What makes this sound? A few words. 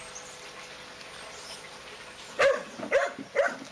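dog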